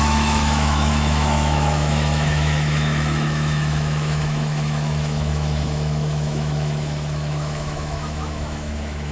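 Boat engine running steadily: a low, even hum with no change in pitch.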